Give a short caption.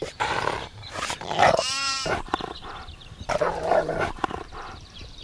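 A lamb bleating over and over in distress as a wolf attacks it: a series of loud, wavering, quavering calls, some close together and some with short gaps between them.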